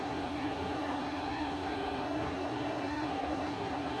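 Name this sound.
gunshot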